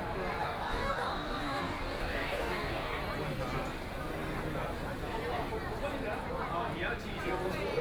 In the second floor of the station, In the restaurant inside and outside the restaurant entrance, Binaural recordings, Zoom H4n+ Soundman OKM II
Zhongzheng District, Taipei City, Taiwan, 31 December 2013